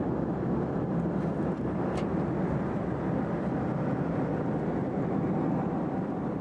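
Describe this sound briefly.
Airliner cabin noise: the steady rush of a jet plane in flight heard from inside the cabin, with two faint ticks.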